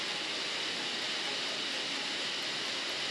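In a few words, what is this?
waterfall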